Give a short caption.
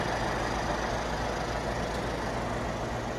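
Heavy diesel engine of a Kirovets tractor idling, its speed stepping up and down a few times.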